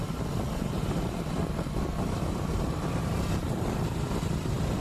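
Motorcycle running at road speed, with wind rushing over the microphone. Steady throughout.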